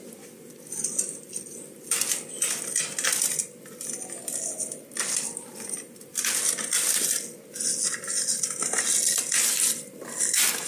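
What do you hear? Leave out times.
Hands crumbling and kneading fresh chhena (drained paneer) on a steel plate: soft, irregular rubbing and scraping of fingers and palm against the metal, with light clicks.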